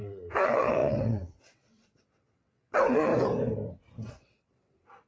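Husky "talking": two drawn-out, bending howl-like vocalizations of about a second each, with a short third call just after the second.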